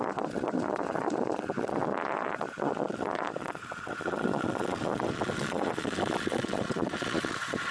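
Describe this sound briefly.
Wind buffeting the microphone, mixed with the running of a vehicle.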